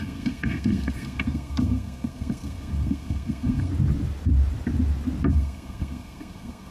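Water splashing and irregular knocks and thumps against a kayak as a hooked redfish is fought alongside and landed, with two heavier thumps about four and a half and five and a half seconds in.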